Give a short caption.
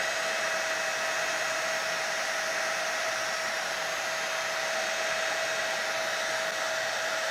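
Heat embossing tool blowing hot air steadily, with a constant whine over the fan hiss, as it melts black embossing powder.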